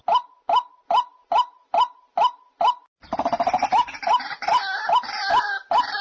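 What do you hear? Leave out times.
White-breasted waterhen calls.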